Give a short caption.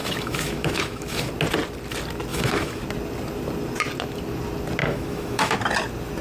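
Ladle working in a plastic tub of sliced onions and green chilies in soy sauce: liquid pouring, with irregular clinks and knocks of the ladle against the tub and the small serving bowls.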